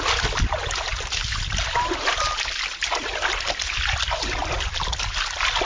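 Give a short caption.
Water sloshing and splashing in a plastic tub as a dog is washed by hand.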